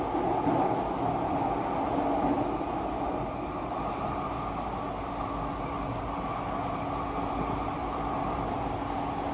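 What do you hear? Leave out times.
Inside an SMRT C151B metro car running in a tunnel.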